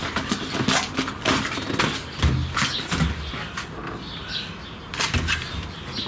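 Long-haired German Shepherd puppy scrabbling after a plastic ball on a tiled floor: an irregular run of sharp clicks and scrapes from claws and the ball on the tiles, with a few dull thumps.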